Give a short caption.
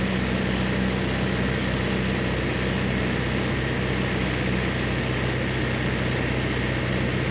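Avid light aircraft's engine and propeller running steadily at constant power, with wind rush over the airframe.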